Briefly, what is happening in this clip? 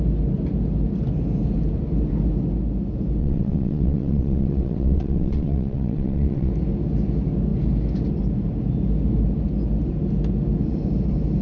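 Steady low rumble and hum of an Airbus A320-family airliner's jet engines and airframe, heard inside the cabin as it taxis, with a few faint rattles.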